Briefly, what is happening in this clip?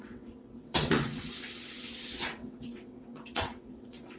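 Hands working on a top-load washing machine.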